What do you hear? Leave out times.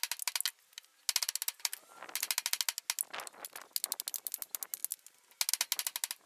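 Hammer driving nails into pallet boards.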